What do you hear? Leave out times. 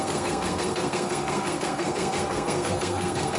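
CNY E900 portable computerized embroidery machine stitching out a design: steady, rapid needle strokes over a constant motor hum.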